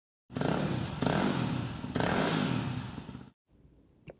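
Motorcycle engine revving hard at high load, with two brief dips about a second apart, then cutting off abruptly. A single faint click follows in the quiet near the end.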